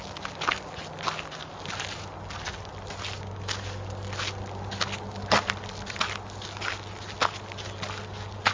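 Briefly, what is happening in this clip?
Footsteps walking on a dirt trail: irregular soft crunches and scuffs, with a faint steady low hum underneath.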